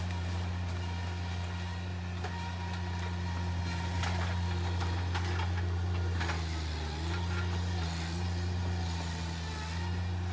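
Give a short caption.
Skid-steer loader with a grapple running steadily.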